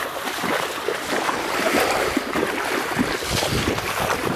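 Feet wading through shallow floodwater, sloshing and splashing with each step, with some wind on the microphone.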